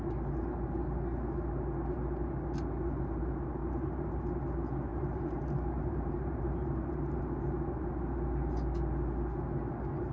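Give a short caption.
Steady cabin drone of a Boeing 737-800 in descent, the engine and airflow noise heard from inside the passenger cabin, with a couple of faint clicks.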